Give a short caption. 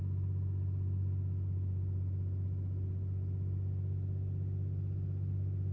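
Steady engine and road noise of a vehicle being driven, heard from inside the cabin: an even low hum under a wash of tyre noise.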